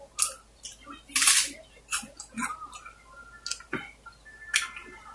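Close-up chewing of a mouthful of red apple: irregular crunches and wet mouth clicks, the loudest crunch about a second in.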